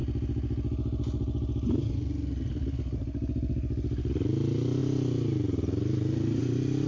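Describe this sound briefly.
Quad bike engine running loud.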